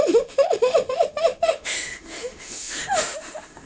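A girl laughing in a quick run of short, high giggles, her voice altered after breathing in from a helium balloon; the laughter fades after about two seconds and returns briefly near the end.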